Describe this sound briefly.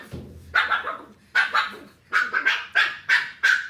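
A dog barking repeatedly in quick runs of short, sharp barks.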